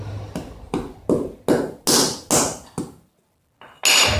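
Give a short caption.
Hatchet knocking on a plum stone against a hard floor.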